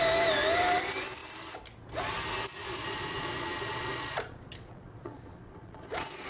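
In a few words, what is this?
electric drill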